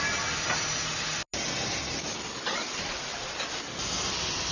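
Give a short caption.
Angle grinder grinding the cut end of a steel prop tube, a steady hiss.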